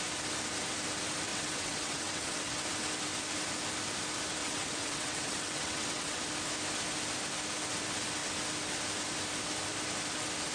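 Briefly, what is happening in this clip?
Steady, even hiss with a faint steady hum underneath, unchanging throughout.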